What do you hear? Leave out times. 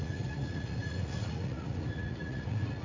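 Cab of the ex-CIE A class diesel locomotive A39 running light, its General Motors diesel engine droning steadily.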